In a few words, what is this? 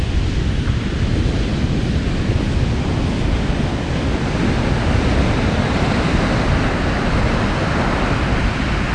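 surf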